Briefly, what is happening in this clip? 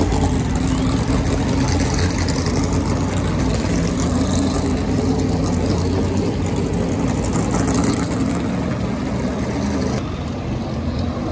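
A field of NASCAR Cup Series stock cars with V8 engines running loudly at low speed as the cars roll off pit road behind the pace car.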